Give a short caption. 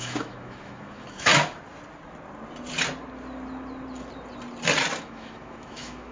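Irregular knocks and light clinks of hands working incense paste into a hinged aluminium incense-cone mould, with about a dozen sharp taps.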